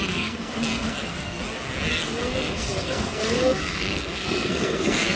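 Youth 85cc motocross dirt bikes racing on a dirt track, several two-stroke engines at once revving up and dropping back as the riders accelerate out of the turns.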